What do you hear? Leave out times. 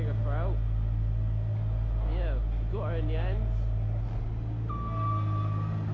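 Hamm HD12 tandem vibratory roller's diesel engine running steadily with a deep hum as it compacts rubble.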